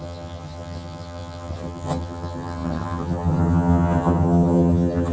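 Wind buffeting an outdoor camera microphone: a low, noisy rumble that grows loud about three seconds in.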